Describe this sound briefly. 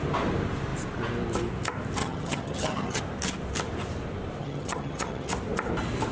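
Kitchen knife chopping green chillies and onion on a cutting board.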